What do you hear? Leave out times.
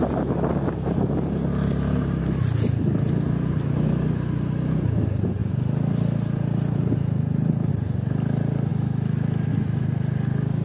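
Motorcycle engine running as the bike is ridden along a dirt road, a steady low note that drops and picks up again a few times.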